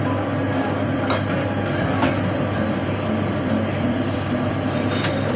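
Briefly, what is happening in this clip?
Commercial espresso machine's pump running with a steady low hum while it brews a shot into a cup. A few light clinks are heard on top.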